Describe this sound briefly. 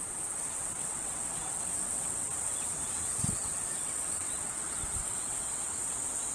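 Summer cicadas droning in one steady, high-pitched chorus.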